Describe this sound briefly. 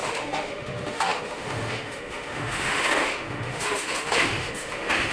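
Hands rummaging through a metal toolbox.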